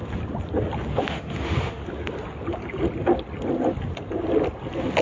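Water and wind noise around a small wooden fishing boat, with wind on the microphone and a few sharp knocks, the loudest about three seconds in.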